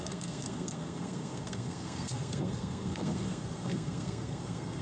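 Steady low hum of a car cabin, with a few short clicks and smacking sounds of someone biting into and chewing a bagel.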